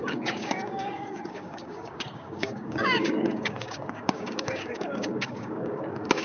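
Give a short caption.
Tennis balls struck by rackets and bouncing on a hard court during a doubles rally: sharp pops at irregular intervals, with players' voices calling and talking over them.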